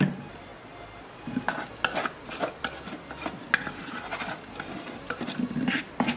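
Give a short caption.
Irregular knocks and short scrapes of a ceramic serving bowl being handled and shifted on a tabletop, with a cloth rubbing against it.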